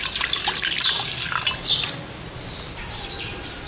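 Gasoline poured from a plastic bottle into a stainless steel bowl, splashing and gurgling. It is busiest in the first two seconds, then thins to faint scattered sounds.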